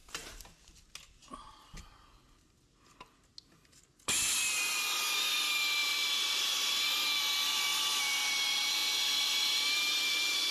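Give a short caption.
A few light clicks and knocks as a small wire brush on a drill is set into the cylinder bore.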